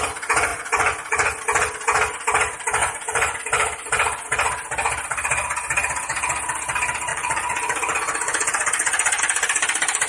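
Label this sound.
tractor engine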